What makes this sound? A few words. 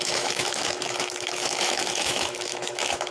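plastic packaging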